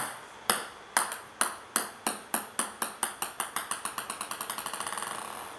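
A ping-pong ball dropped onto a wooden floor, bouncing with clicks that come faster and softer until they run together into a quick rattle and stop, about five and a half seconds in.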